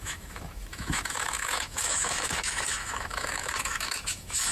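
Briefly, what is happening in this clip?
Scissors cutting a crinkled sheet of rice paper in half: faint, crisp snips with light paper rustling.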